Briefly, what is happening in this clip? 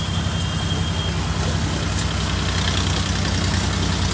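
A steady low engine drone, like an idling motor, runs throughout. Under it is the hiss of a large pot of sugarcane juice and rice at a rolling boil as a ladle stirs it.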